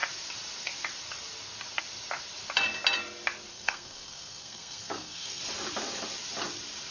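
Onions, garlic and spices frying in olive oil in a stainless-steel stockpot, sizzling steadily after saffron water is poured in. A wooden spoon scrapes and taps against a bowl and stirs the pot, with a few sharp taps about three seconds in, one ringing briefly.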